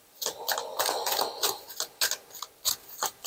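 A deck of tarot cards being shuffled by hand: quiet, irregular card snaps and clicks, with a longer run of rustling, sliding cards about half a second in.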